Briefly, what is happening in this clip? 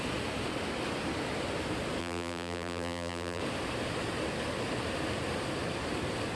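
Whitewater of a rocky mountain stream rushing over boulders: a loud, steady noise of water with no break.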